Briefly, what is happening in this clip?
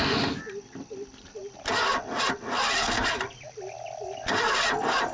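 A car's starter cranking the engine in several short attempts that fail to start it.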